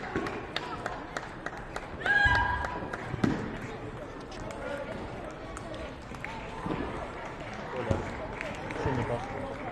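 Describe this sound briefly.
Table tennis balls clicking irregularly off tables and bats from neighbouring tables in a large hall, over background voices.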